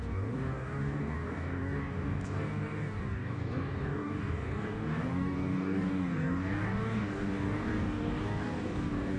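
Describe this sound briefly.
Ski-Doo MXZ Blizzard snowmobile engine running under way with a steady rush of wind and track noise.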